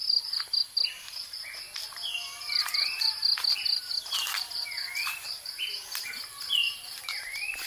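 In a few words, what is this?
rooster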